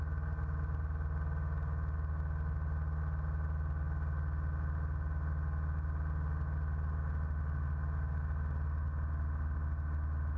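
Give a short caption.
Light single-engine airplane's piston engine and propeller running steadily at an even pitch, heard from inside the cockpit.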